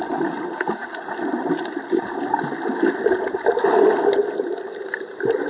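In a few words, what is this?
underwater water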